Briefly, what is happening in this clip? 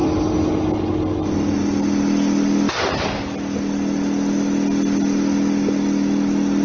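Tank engine running with a steady drone.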